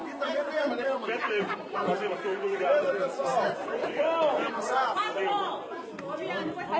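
Several men's voices talking over one another in lively chatter, with laughter.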